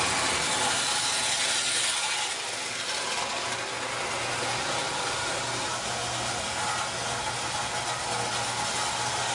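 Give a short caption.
Lithographed tin O gauge toy trains running on tinplate track: a steady rattling run with a faint low hum underneath.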